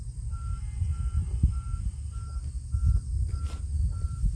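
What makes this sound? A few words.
backup alarm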